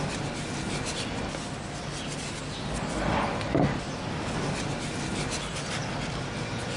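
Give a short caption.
Wooden spoon stirring and scraping thick corn flour batter in an enamel bowl, a soft rubbing sound.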